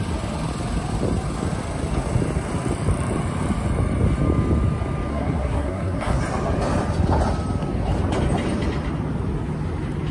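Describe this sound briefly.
Road traffic driving past at a railroad crossing: cars, trucks and an SUV towing a trailer.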